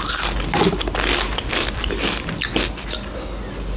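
Close-up crunchy chewing of potato chips: a run of sharp, crisp crunches for about three seconds, growing quieter near the end.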